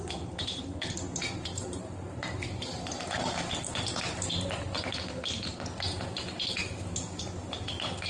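Pakoda batter frying in hot oil in an iron kadhai, crackling and spitting. The crackles are sparse at first and grow louder and denser about three seconds in, as more batter goes into the oil.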